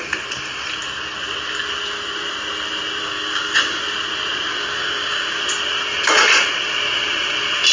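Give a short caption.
A metal ladle clinking and scraping against a metal cooking pot, with a dozen or so sharp clinks over a steady hiss from the stove.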